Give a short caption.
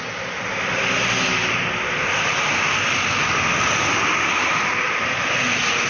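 Cars and SUVs driving past on a highway.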